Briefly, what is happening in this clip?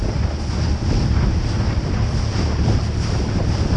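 Wind buffeting the microphone of a camera aboard an inflatable motorboat at speed, over rushing water and a low steady engine hum.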